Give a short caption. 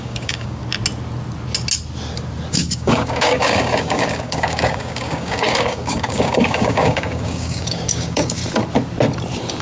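Scattered clicks and metallic clinks of brazing gear being handled.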